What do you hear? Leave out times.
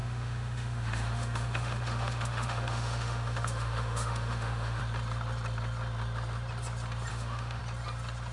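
Diesel engine of a Komatsu D20A crawler bulldozer running steadily while the dozer works soil, a low even drone with a rougher rattle laid over it for much of the time.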